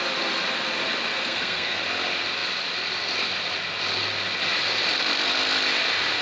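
Off-road dirt bike engine running steadily while riding a rough dirt track, mixed with a constant rushing noise.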